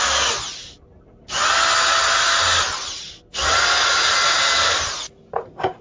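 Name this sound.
cordless drill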